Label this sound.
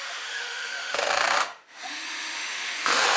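router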